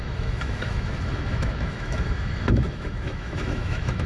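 A plastic push-in retainer clip being worked into a truck's plastic fender liner by hand, with one sharp click about two and a half seconds in, over a steady low background rumble.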